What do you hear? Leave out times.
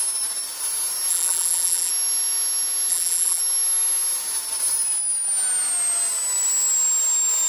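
Home-built 66 mm model jet turbine running loud, a high-pitched turbine whine over a rush of exhaust.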